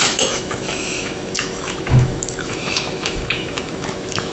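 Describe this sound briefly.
A person biting into and chewing a fresh strawberry topped with yogurt: quiet, irregular mouth clicks and smacks.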